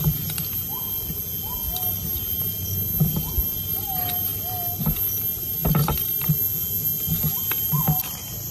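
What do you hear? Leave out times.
A bare hand mixing and squeezing a wet filling of sliced mushrooms, raw egg and spice paste in an enamel bowl: irregular soft squelches and clicks.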